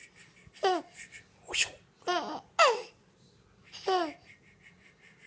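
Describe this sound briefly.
A baby boy laughing in short, high-pitched bursts, each falling in pitch, about seven of them with pauses between.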